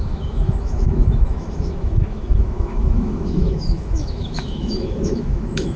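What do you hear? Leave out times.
Small birds chirping in short, high calls scattered through, over a steady low outdoor rumble.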